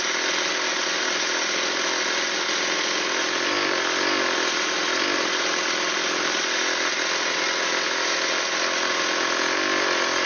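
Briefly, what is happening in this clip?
Vintage McCulloch 250 two-stroke chainsaw engine running at a steady speed, with no revving.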